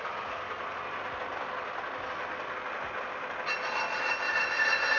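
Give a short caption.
Colchester lathe running with a Land Rover Series III brake drum spinning in its four-jaw chuck.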